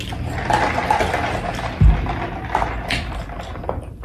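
Close-miked eating and drinking sounds: mouth noise from chewing, a low thump about halfway through as a plastic tumbler is lifted off the table, then sipping through its straw with a couple of sharp clicks.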